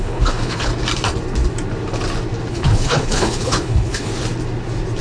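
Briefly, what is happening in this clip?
Trading-card packs and a cardboard hobby box being handled: foil packs and cards rustling and crinkling, with scattered light clicks and several louder rustles.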